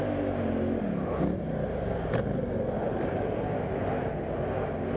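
Quad bike (ATV) engine running close by, its revs rising and falling over the first couple of seconds, then running steadier.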